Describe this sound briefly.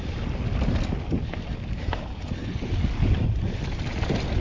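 Wind rushing over the microphone of a mountain bike's camera, with the tyres rumbling over a dirt and gravel trail and occasional knocks and rattles from the bike.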